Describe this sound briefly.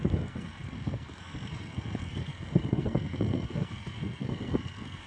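Massey Ferguson 385 tractor's diesel engine running under load as it pulls an implement across the field, a steady low drone that swells and fades unevenly.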